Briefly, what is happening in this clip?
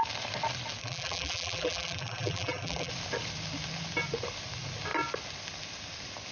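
Garlic and water spinach (Chinese morning glory) sizzling in hot oil while a wooden spatula stirs them, clicking and scraping against the pan.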